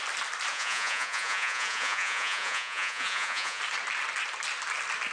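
Audience applauding: many people clapping in a dense, steady stream.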